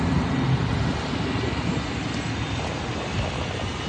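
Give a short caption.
Road traffic: a motor vehicle's engine hum passing on the road and slowly fading away.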